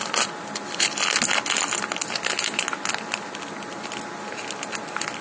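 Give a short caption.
Clear plastic wrapping around two phone batteries crinkling and tearing in bursts as they are handled, with a few sharp clicks and knocks.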